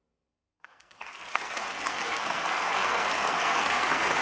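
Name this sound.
applause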